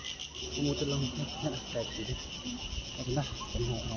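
Insects chirping in a steady, evenly pulsing high drone, with low voices coming in about a second in.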